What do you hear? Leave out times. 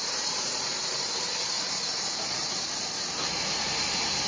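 Sawmill band saw running and cutting through timber planks: a loud, steady hiss and whine.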